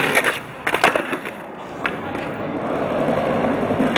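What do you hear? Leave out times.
Skateboard wheels rolling on concrete, broken by several sharp clacks of the board: tail pops, landings and the deck striking ledges.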